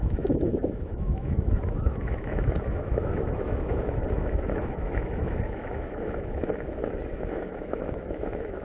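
Norco Fluid FS3 full-suspension mountain bike riding over a dirt and gravel trail: steady tyre and ride noise with a low rumble and a few small rattles, somewhat louder in the first half.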